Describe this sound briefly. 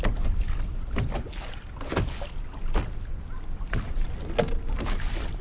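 Small waves slapping and splashing irregularly against the hull of a bass boat, over a low wind rumble on the microphone.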